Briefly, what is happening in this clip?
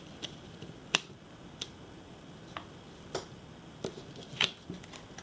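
Scattered light clicks and taps from fingers and nails handling paper stickers and a planner page, about a dozen, irregularly spaced.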